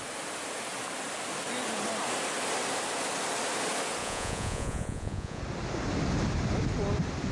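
Loud, steady rush of fast, turbulent creek water in the tailwater below a dam, with a deeper rumble joining about halfway through, like wind on the microphone.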